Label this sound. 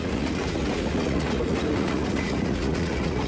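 train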